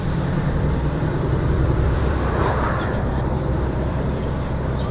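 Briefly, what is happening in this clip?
MAN truck's diesel engine running under way, heard inside the cab, with road and tyre noise.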